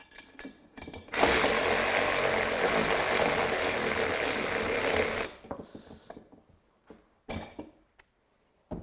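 Cordless power tool running steadily for about four seconds as it tightens the mount bolts onto an oil cooler, then stopping. A few small metallic clicks of parts being handled follow.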